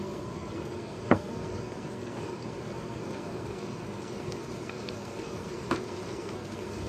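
Sausage slices, mushrooms and butter frying in a nonstick pan, a steady sizzle. A sharp knock about a second in as the pan is set back down on the burner's glass top, and a lighter click about five and a half seconds in.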